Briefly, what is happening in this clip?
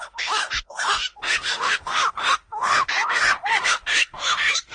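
Black-crowned night heron calls.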